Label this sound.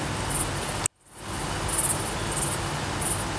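cricket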